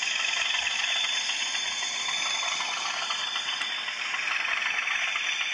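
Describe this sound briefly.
Model Class 37 diesel locomotive with a DCC sound decoder, playing its engine sound through a small speaker over the rattle of the model's wheels and vans running on the track.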